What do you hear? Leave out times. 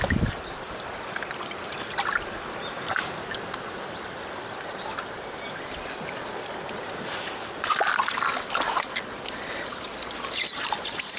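Shallow water splashing and sloshing as hands clean and rinse fish in it. A quieter stretch comes first.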